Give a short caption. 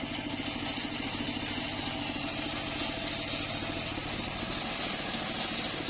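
Homemade circular sawmill running steadily, its engine and spinning blade going without pause.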